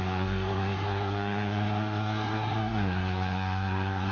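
Suzuki GSX-R150's single-cylinder engine through a WRX GP5K1 full-system aftermarket exhaust, pulling hard under acceleration with the pitch climbing; about three seconds in, an upshift drops the pitch sharply before it carries on steadily.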